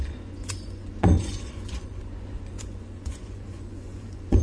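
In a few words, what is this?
hatchet head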